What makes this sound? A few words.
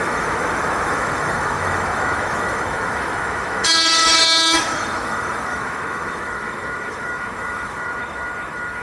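train horn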